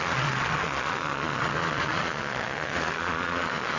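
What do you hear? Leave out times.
A convoy of fire engines approaching on an emergency call.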